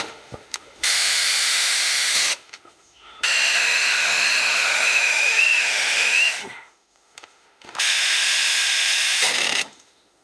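Battery-powered mini chainsaws forced one after another into a log under heavy load to test their torque, each a short burst of high-pitched motor whine with the chain tearing through wood. One saw winds down with a falling whine at the start, then three separate cuts follow. The middle cut is the longest, its pitch wavering as the chain bogs under the push.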